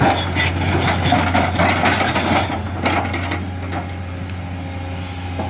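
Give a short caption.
JCB tracked excavator's diesel engine running steadily under load.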